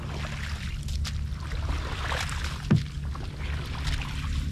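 Kayak paddle strokes swishing and splashing through water thick with floating vegetation, one stroke about every second and a half to two seconds, over a steady low rumble. A single sharp thump about three seconds in is the loudest sound.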